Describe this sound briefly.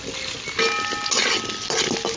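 Potato and pointed gourd pieces sizzling as they fry in hot mustard oil in a wok, with a metal spatula scraping against the pan as they are stirred.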